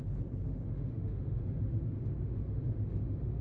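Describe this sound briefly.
Steady road and engine noise of a car driving on a highway, heard from inside the cabin, mostly a low rumble and hum.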